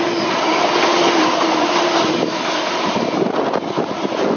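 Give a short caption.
Colas Rail Class 70 diesel locomotive passing at speed.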